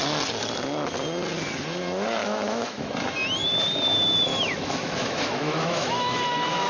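Mitsubishi Lancer Evolution rally car's engine revving hard, its pitch rising and falling through gear changes as it accelerates past. Then tyres squeal in one long, high screech for about a second and a half as the car slides through the corner, with a second, lower squeal near the end.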